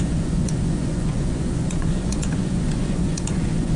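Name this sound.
computer mouse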